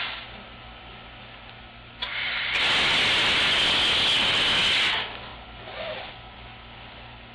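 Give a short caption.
CO2 laser cutting head of a 5-axis laser cutting system cutting a formed sheet-metal part.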